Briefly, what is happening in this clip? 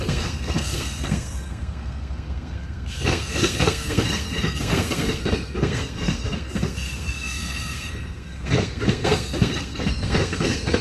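Amtrak Superliner passenger cars rolling over a railroad diamond crossing: loud clattering runs of bangs as each set of wheels hits the crossing, in groups as truck after truck goes over.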